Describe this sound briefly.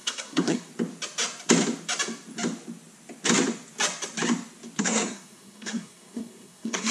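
Hard motorcycle saddlebag and plastic body parts being handled and shifted.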